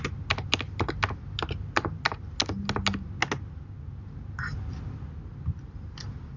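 Typing on a computer keyboard: a quick, irregular run of key clicks that stops about three seconds in.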